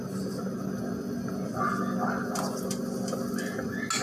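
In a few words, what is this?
spoon on glass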